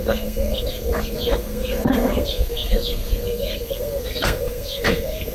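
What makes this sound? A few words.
birds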